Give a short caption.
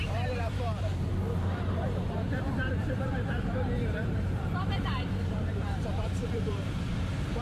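Steady drone of a small jump plane's engine and propeller, heard inside the cabin in flight, with people's voices talking over it.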